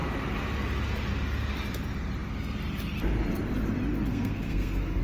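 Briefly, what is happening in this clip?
Steady low outdoor rumble, like distant road traffic.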